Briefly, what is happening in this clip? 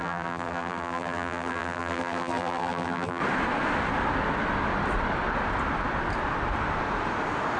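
Road traffic: several cars pass one after another, each swelling and fading in tyre and engine noise.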